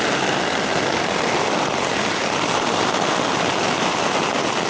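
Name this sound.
rain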